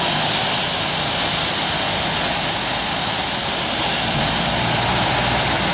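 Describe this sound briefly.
Airbus A319 jet engine running close by: a loud, steady rush with a high whine on top.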